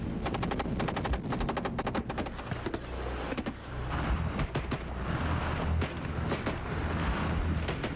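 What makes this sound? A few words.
gunfire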